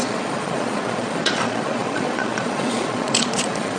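Light metallic clicks of a spring-lever cookie scoop over steady kitchen room noise: one sharp click about one and a half seconds in and a couple of fainter ones near the end.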